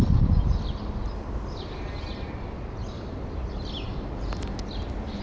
Sound effects > Animals
20250515 1523 sheep and cars phone microphone
sheep and cars
atmophere, field